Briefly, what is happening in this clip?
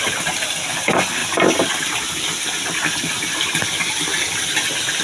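Water running steadily from a hose into a shallow concrete tank, a constant splashing fill.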